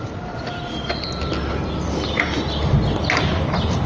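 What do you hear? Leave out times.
Birds chirping in the background while hands work on the timing belt and tensioner roller, giving a few sharp clicks.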